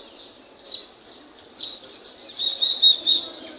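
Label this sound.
bird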